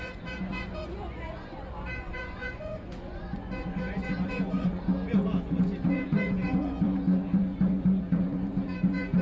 National Chiang Kai-shek Memorial Hall - Square entrance
Drum, Selling ice cream sound, Binaural recordings, Sony PCM D50 + Soundman OKM II
Taipei City, Taiwan, 10 October 2013